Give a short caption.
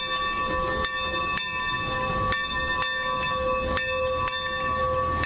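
1924 Baldwin 2-8-2 steam locomotive hissing steam, with a steady ringing whistle-like tone on several pitches over the hiss.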